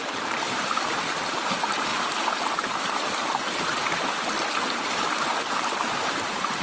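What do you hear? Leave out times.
Shallow mountain stream rushing and splashing over and between rocks, a steady, even flow.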